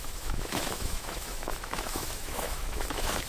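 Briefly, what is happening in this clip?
Footsteps walking through tall dry grass and weeds, the stalks swishing against clothing and gear with each stride, in an irregular walking rhythm.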